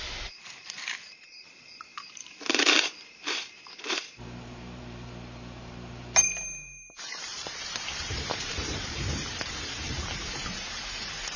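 A string of short edited sounds, including a brief low steady hum, then a steady rain-like hiss with low rumbles through the second half, with a few sharper sounds near the end.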